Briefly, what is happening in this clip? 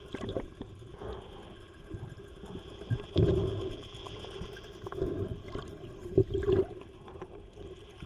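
Underwater water sounds heard through a dive camera's housing: water gurgling and rushing, with irregular knocks and thumps as a diver handles a speared bluefin tuna, over a steady hum.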